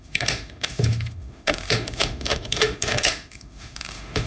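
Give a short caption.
Irregular clicks and taps of a small screwdriver backing screws out of a Dell Latitude 5440 laptop's plastic inner shield, with the plastic parts clacking as they are handled and lifted out.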